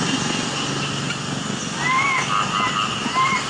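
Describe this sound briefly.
A steady, finely pulsing chorus of small calling animals.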